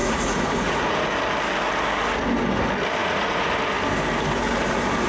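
Bench drill press running steadily as its bit drills into a small red block.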